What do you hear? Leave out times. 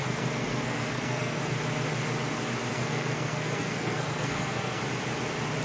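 Steady low machine hum with an even hiss of moving air, unchanging throughout.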